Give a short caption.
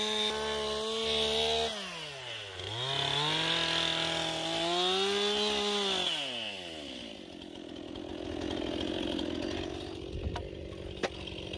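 A small petrol engine on a power tool revving up and dropping back several times.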